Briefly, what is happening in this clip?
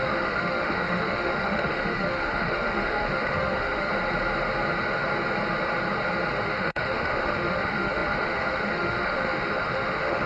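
Clothes dryer running: a steady, unbroken whooshing whir with a constant hum, used as white noise to lull a baby to sleep.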